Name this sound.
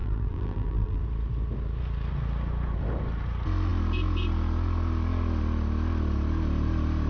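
motorcycle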